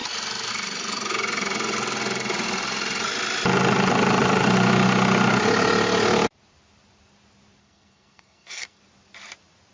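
DeWalt cordless jigsaw cutting through aluminium 80/20 extrusion for about six seconds, growing louder and deeper partway through, then stopping abruptly; the cut strips the teeth off the blade. Two short bursts follow near the end.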